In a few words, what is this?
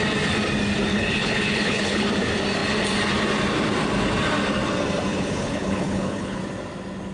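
diesel locomotive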